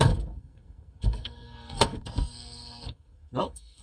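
The Toyota Sienna's rear liftgate shuts with a thud. About a second later an electric motor hums steadily for about two seconds, with a click partway through, as the gate is drawn closed. It closes fully without catching on the newly fitted sill plate protector.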